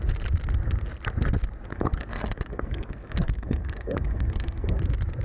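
Sea spray and splashing water pelting an action camera on a towed banana boat, with wind buffeting the microphone: irregular sharp crackling taps over a steady low rumble.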